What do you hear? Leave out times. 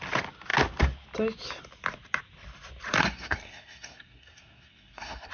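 Acrylic paint marker and its plastic storage box being handled: a series of sharp plastic clicks and taps.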